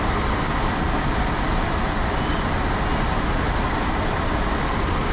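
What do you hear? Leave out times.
Steady rumble of a ferry under way: engine and machinery hum mixed with wind on the microphone and water rushing along the hull.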